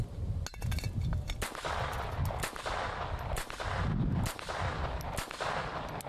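Five unsuppressed shots from a Walther P22 .22 LR pistol firing supersonic rounds, about one a second, each a sharp crack with a short ringing tail. A few faint clicks come before the first shot.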